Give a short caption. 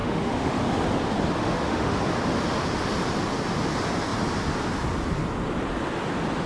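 Ocean surf breaking and washing up a sandy beach, with wind on the microphone.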